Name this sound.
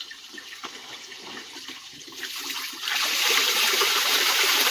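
running water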